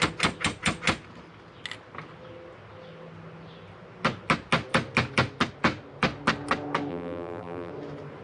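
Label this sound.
hammer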